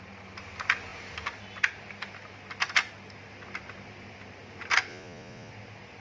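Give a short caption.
A series of sharp clicks as the doors, hood and roof parts of a small diecast metal toy car are snapped shut one after another.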